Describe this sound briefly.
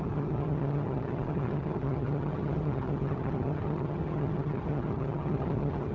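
Inline-four 1000cc sportbike riding at a steady speed, its engine holding one constant note under a thick rush of wind and road noise.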